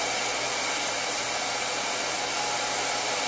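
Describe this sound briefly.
Handheld hair dryer blowing steadily, a loud rushing of air.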